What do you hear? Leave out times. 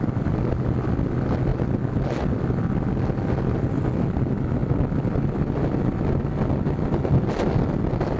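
Yamaha R15 V3's 155 cc single-cylinder engine accelerating hard through fifth and sixth gear from about 85 to 125 km/h, mixed with heavy wind noise on the microphone.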